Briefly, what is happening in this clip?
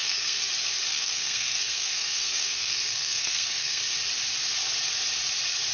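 Chunks of beef sizzling steadily as they sear in hot fat in a large aluminium pot.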